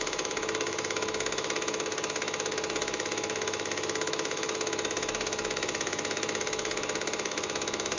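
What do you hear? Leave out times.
Film projector running steadily during the transfer of a silent home movie: an even mechanical whirr with hiss and a constant hum, with no other sounds.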